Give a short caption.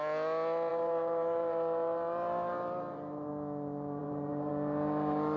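Arctic Cat Wildcat XX side-by-side's three-cylinder engine through an XDR Competition single stainless exhaust with a round race muffler.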